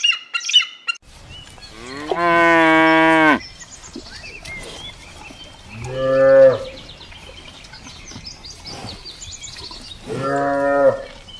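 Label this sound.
cattle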